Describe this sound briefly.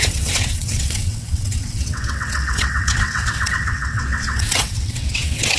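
Small clicks and scrapes of a knife blade and fingers working dirt off the stem of a freshly picked red mushroom in dry leaf litter.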